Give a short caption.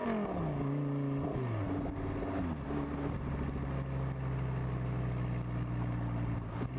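Audi R8 V10 FSI's 5.2-litre V10 heard at the tailpipe of an aftermarket MGmotorsport exhaust with flaps while driving.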